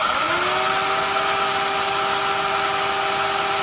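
KTM Duke 200 radiator cooling fan's 12-volt electric motor switched on, spinning up within half a second to a steady whine over a rush of air. It runs smoothly, its rusted, seized bearings freed with oil and kerosene.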